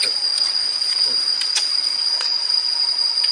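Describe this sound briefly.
Steady insect chorus: a continuous high whine with a faster pulsing trill above it. Scattered small clicks.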